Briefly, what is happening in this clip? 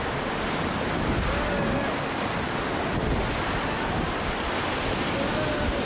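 Steady rushing and splashing of whitewater rapids around an inflatable raft, with wind buffeting the action-camera microphone.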